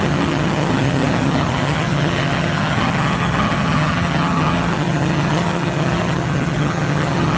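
ATV engine running hard under throttle as the quad churns through deep mud, its pitch stepping up and down a few times as the throttle changes.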